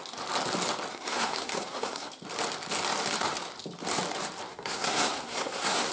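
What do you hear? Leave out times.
Grey plastic poly mailer bag crinkling and crackling as it is cut open and pulled about by hand.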